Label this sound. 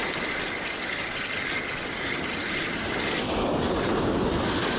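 surf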